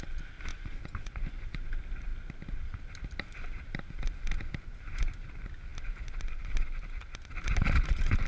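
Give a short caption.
Mountain bike rolling along a dirt trail.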